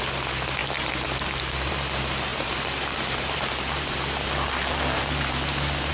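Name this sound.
crab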